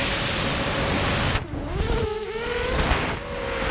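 FPV freestyle quadcopter's brushless motors and propellers whining, with heavy rushing wind noise on the onboard GoPro's microphone. About a second and a half in the throttle is cut briefly and the sound drops away, then it is punched back up and the motor whine rises in pitch.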